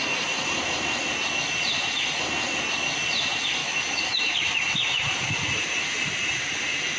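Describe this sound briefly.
Forest ambience of insects and birds: a steady high insect drone.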